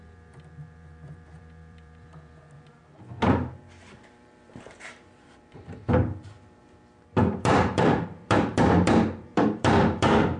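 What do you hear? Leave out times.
Hammer driving tapered square wooden pegs into glued holes through the back panel of a wooden chest. A few scattered knocks come first.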